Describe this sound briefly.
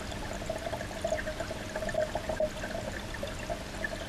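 Steady running water in a garden pond, heard with the camera underwater.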